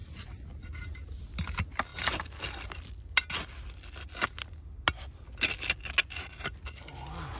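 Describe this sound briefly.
A hand digging tool scraping through dirt around a buried bottle, with repeated sharp clinks and knocks where it strikes glass.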